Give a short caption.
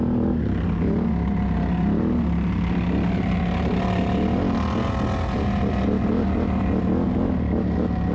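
ATV engine running under load, revving up and easing off again and again with the throttle.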